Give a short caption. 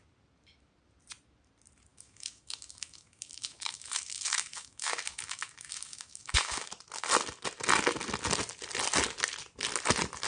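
Thin plastic piping bag crinkling and tearing as it is pulled apart and peeled off a lump of soft clay.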